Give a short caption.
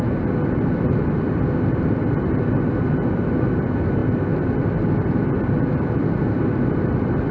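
Steady roar of a Boeing 737 airliner's jet engines and airflow, heard inside the cabin during the descent, with a faint steady hum running through it.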